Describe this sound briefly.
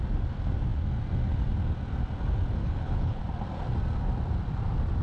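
Motorcycle engine running at cruising speed, heard from the moving bike, with heavy wind rumble on the microphone.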